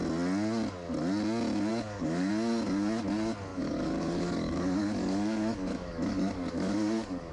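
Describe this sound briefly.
Suzuki RM 125 single-cylinder two-stroke motocross bike ridden hard, its engine revving up and dropping back over and over as the rider works the throttle and gears.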